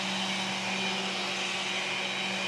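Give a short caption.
Random orbital sander, with a dust hose attached, switched on against a plywood panel.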